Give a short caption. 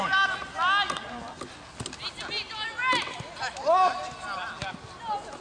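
Shouts and calls of young footballers across a pitch, several voices overlapping, with occasional sharp knocks.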